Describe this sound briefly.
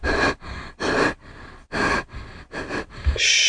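A person breathing hard in about eight uneven gasps.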